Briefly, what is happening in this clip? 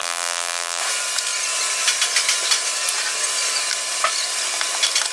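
Sped-up time-lapse sound of a metal fabrication shop: a steady high hiss of shop noise with rapid clicks and scraping from hand work on sheet metal.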